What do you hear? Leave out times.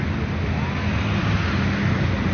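Steady road traffic noise, with motorbike and car engines making a low hum.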